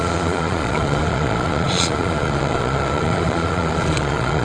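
Steady low hum and hiss of a car cabin, with a faint steady high tone running through it and a brief soft hiss about two seconds in.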